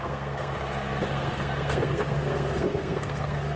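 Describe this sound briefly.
Small crawler bulldozer's diesel engine running steadily as the dozer pushes soil.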